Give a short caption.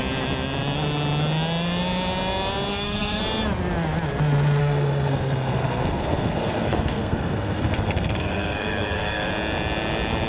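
A 125cc Leopard two-stroke kart engine at racing speed, heard onboard.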